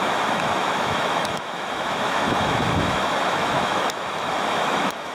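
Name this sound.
wind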